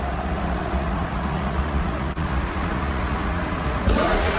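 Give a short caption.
Lamborghini Aventador's V12 engine running while the car drives through a road tunnel, heard from inside the cabin.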